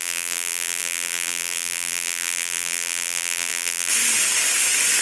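Boiled pork ribs starting to fry in hot oil in a clay pot: a steady sizzling hiss as the still-wet meat sears and gives off steam.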